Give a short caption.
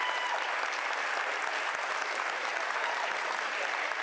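Audience applauding.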